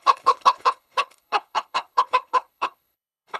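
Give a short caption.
Domestic chickens clucking in quick runs of short clucks, broken by pauses.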